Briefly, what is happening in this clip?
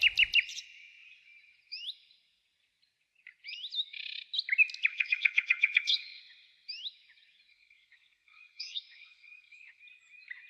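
A songbird singing.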